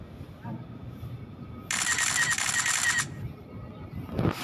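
A rapid clicking rattle, loud and dense, starting about two seconds in and lasting just over a second, over a faint low background.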